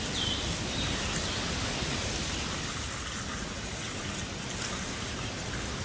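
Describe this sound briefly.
Water overflowing the rim of a plastic stock tank, displaced by a tiger cub's body, pouring in a steady splashing patter onto the dirt.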